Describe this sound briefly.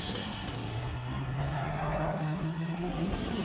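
Onboard sound of a drift car.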